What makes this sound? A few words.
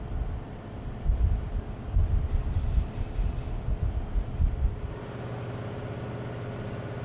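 machine hum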